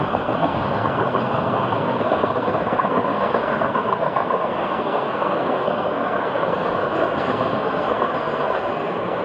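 Intermodal freight cars of a Florida East Coast Railway train rolling past close by: a loud, steady rush of wheels on rail with no break.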